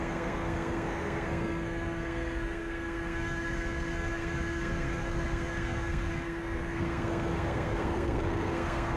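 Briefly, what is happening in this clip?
Electric brushless outrunner motor of a Bixler 2 model plane (NTM 35-30 1400 kv) turning a 9x6 propeller, running at a steady pitch in flight. It is heard from on board the plane, with air rushing over the microphone.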